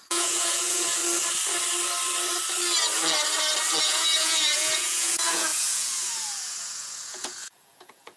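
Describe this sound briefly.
Angle grinder with a sanding disc running at full speed and sanding the edge of a wooden board, a steady high whine over scratchy grinding.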